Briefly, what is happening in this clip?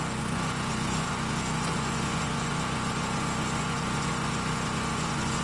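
Small gasoline engine of a pressure washer running steadily under the hiss of its high-pressure water jet. The hiss changes in character several times as the spray is pulled on and let off.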